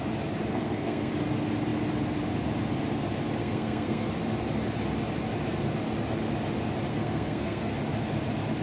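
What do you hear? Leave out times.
Rotogravure printing machine running with a steady mechanical hum, a low tone in it holding throughout.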